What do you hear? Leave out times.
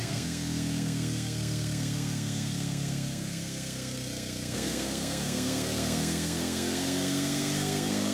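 Royal Enfield Meteor 350's single-cylinder engine running hard on a chassis dyno through a Scorpion stainless-steel slip-on exhaust. Its pitch climbs steadily.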